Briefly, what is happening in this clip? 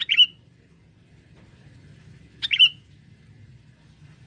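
Male sooty-headed bulbul (kutilang) calling.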